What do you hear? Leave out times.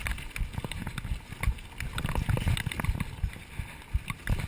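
Mountain bike riding over a dirt singletrack, heard from a camera on the handlebars: a steady rumble of wind and tyres on the microphone, with frequent sharp rattles and clicks as the bike jolts over the rough trail.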